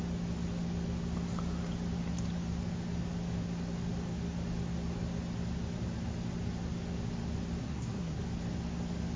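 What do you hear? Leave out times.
A steady low electrical or mechanical hum, with a few faint clicks.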